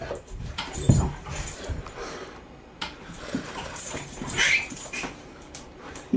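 A dog whimpering and panting, mixed with short bumps and rustles.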